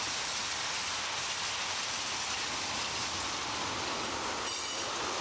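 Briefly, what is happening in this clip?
Freight train of boxcars and tank cars rolling past: a steady rush of steel wheels on rail, with a high wheel squeal running through it.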